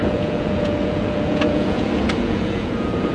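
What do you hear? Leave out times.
Excavator's diesel engine and hydraulics running steadily, heard from inside the cab, with scattered sharp knocks and cracks as the bucket and thumb move broken wood debris.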